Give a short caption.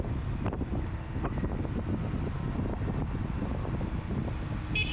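Wind rushing over a helmet-mounted microphone with tyre and road rumble from a moving Sur Ron Light Bee X electric dirt bike.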